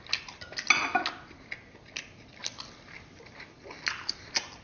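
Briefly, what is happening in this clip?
Close-up eating sounds: chewing and crunching mouthfuls of steak and leafy salad, with a knife and fork clinking and scraping on a plate in irregular short clicks.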